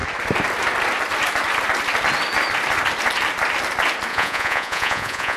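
A seated audience applauding, a steady patter of many hands clapping that begins to thin near the end.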